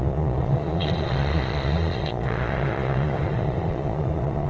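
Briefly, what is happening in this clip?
Steady cockpit noise inside a two-seat F/A-18 Hornet in flight: a low rumble of jet engines and airflow, with a higher hiss cutting in and out a few times.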